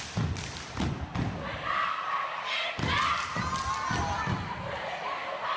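Step team stepping on a wooden gym floor: a fast, rhythmic run of sharp stomps and claps, with a short break about two and a half seconds in. A large crowd shouts and cheers over it.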